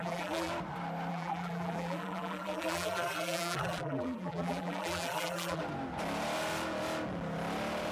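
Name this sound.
car engine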